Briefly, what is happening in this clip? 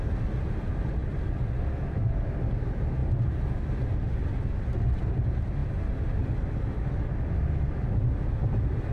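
A car driving on a highway: steady, unbroken road and engine rumble, heaviest in the low end.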